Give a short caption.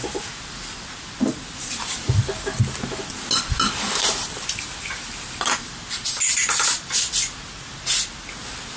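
Sporadic light clicks and taps of small sewing-machine handwheel parts being handled on a workbench.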